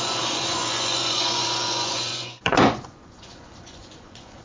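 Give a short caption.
Table saw setup noises: the fence's stop block clacking as it is set, and a walnut board knocking and sliding on the saw's cast-iron top.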